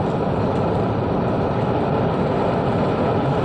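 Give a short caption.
Hand-cranked blower whirring steadily as it fans a charcoal fire.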